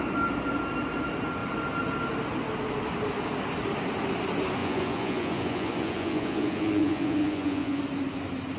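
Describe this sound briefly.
Santiago Metro NS-93 and NS-16 trains running through an underground station. A steady rumble of train noise carries a whine that slowly falls in pitch.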